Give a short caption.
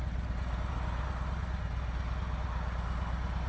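Harley-Davidson Road Glide Special's Milwaukee-Eight V-twin idling steadily.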